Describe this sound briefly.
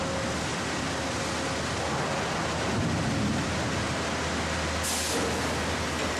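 Sawmill log-handling machinery running, loud and steady.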